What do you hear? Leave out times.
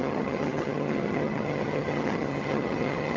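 A Moscow 2024 (81-775.2) metro train running at speed through a tunnel, heard from inside the car: a steady rumble of wheels on rail with a steady whine from the electric traction drive that drifts slightly in pitch.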